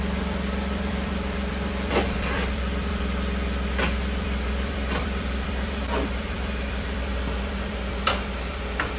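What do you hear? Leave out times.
Chevrolet Colorado ZR2 Bison pickup's engine running at a low, steady idle as the truck creeps its front wheel up a steel flex ramp, with a few scattered light clicks and knocks.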